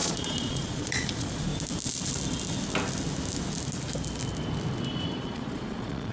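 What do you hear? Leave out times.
Bread omelette sizzling faintly on a black iron tawa.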